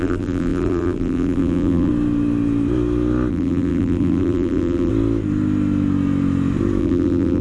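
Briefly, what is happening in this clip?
Motorcycle engine running on the move.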